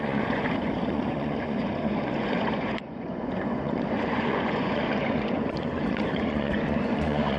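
Steady outdoor noise of wind and water at a rocky tide pool, with a sharp click about two and a half seconds in and a few light ticks near the end.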